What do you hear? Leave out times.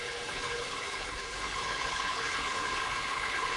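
Tap water spraying from a sink sprayer nozzle into a cooking pot, a steady hiss with a faint steady whine that slowly grows a little louder as the pot fills.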